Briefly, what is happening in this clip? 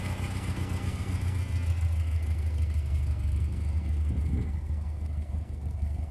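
Opel Rekord D's engine idling steadily with a deep, even exhaust note.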